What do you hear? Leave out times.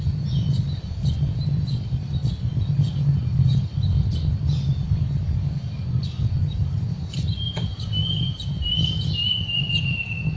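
Yellow-vented bulbul nestlings begging: thin, high, short chirps repeated throughout.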